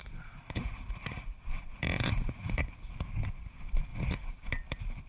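Footsteps and small knocks and rustles of handling while walking across a workshop floor, with a louder scrape or rustle about two seconds in.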